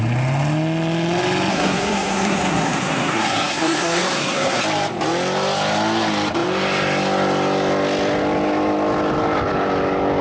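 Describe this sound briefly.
Twin-turbocharged 6.2-litre V8 of a 2014 C7 Corvette running steadily at the drag strip start line.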